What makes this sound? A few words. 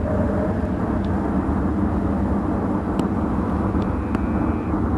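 ambient rumble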